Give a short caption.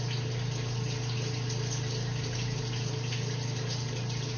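GE Spacemaker portable washer (model WWP2050SAXWH) pumping out its wash water, with a steady motor-and-pump hum and the rush of draining water.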